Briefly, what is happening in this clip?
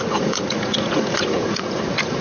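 Cooked softshell turtle being torn apart by hand on a banana leaf.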